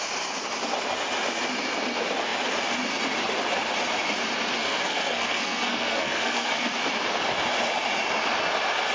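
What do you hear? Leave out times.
Intercity passenger train passing through a station at speed.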